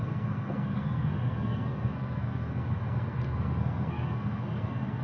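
A steady low mechanical hum and rumble over a pan of green chillies in yogurt masala being stirred with a spatula.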